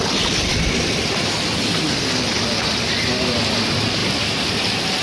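Steady rush and trickle of water flowing from a stone fountain into its basin.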